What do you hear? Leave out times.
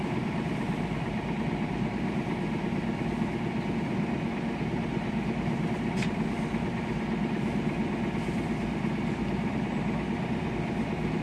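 MAN Lion's City CNG bus running, heard from inside the cabin: a steady drone from its rear-mounted MAN E2876 natural-gas turbo engine, with a wavering whine.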